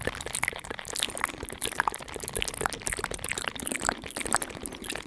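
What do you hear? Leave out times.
Several layers of wet mouth sounds overlaid and recorded close to the microphone: a dense, unbroken run of small clicks and smacks.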